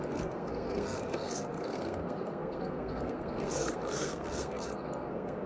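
Fishing reel clicking in two bursts of rapid ratcheting, over the steady rush of a river.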